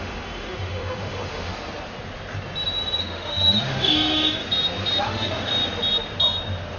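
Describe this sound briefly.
Street traffic with car engines running and passing, one engine rising and falling in pitch.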